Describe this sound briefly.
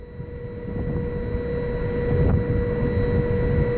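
Stationary electric Intercity train humming at the platform.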